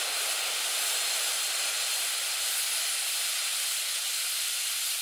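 Steady rushing hiss of a quadcopter in flight, heard through its onboard camera: airflow and propeller noise with no distinct motor tone.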